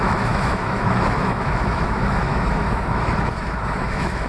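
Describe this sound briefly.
Steady road and wind noise inside a car cruising at highway speed: tyre rumble and a rush of wind, with no distinct events.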